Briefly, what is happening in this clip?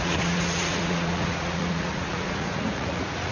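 Sea surf washing onto a beach.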